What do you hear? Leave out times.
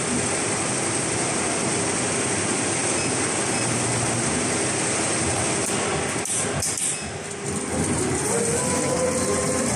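Richpeace multi-head computerized embroidery machine running, a dense, steady mechanical clatter of needles and frame drive.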